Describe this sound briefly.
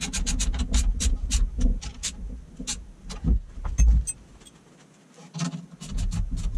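Ratcheting wrench clicking in quick runs as nuts are tightened, with knocks and rattles from handling the metal frame.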